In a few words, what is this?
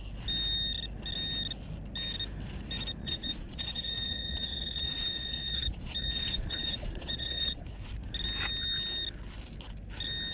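pinpointer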